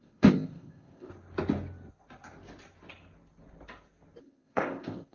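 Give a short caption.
Kitchen clatter: sharp knocks and clunks of things being handled, with lighter clicks between.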